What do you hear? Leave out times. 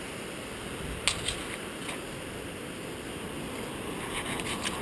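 Surf washing up a sand beach, under steady wind rumble on the microphone.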